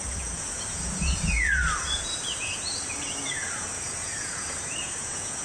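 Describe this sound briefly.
Outdoor nature ambience.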